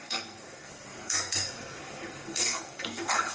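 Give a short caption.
Metal spoon scraping and clinking against a metal kadai while stirring thick carrot halwa, in about ten irregular strokes. This is the last stirring as the halwa finishes cooking.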